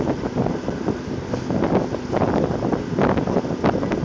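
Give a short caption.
Oil rig machinery running loudly and steadily, with frequent metal knocks and clanks on the rig floor and a faint steady hum underneath.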